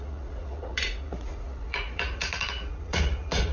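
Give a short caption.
Blacksmith's hand hammer striking a red-hot steel bar on the anvil to draw out a hook.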